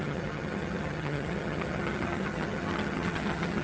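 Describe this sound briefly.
Land Rover Discovery 2 Td5's five-cylinder turbodiesel engine heard from inside the cabin, driven over a dirt off-road track, its note rising and falling with the throttle. Occasional knocks and rattles come from the body.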